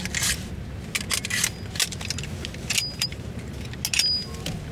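Handgun being handled: a series of sharp metallic clicks and clacks, about a dozen spread irregularly over several seconds, some with a brief high ring.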